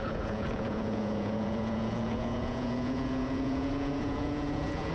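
Two-stroke racing kart engine running hard, its pitch climbing steadily for about five seconds as the kart accelerates, then falling back near the end as the revs drop.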